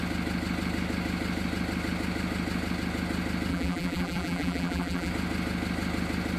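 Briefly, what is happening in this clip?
Fiat 70-66 DT tractor's four-cylinder diesel engine idling steadily after a winter cold start, a fast, even pulsing clatter.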